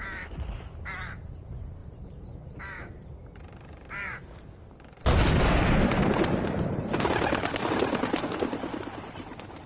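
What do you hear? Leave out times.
Birds chirping.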